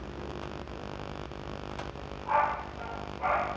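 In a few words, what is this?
dog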